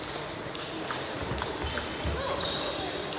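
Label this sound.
table tennis ball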